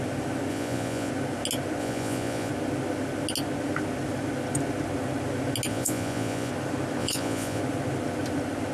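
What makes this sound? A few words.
computer mouse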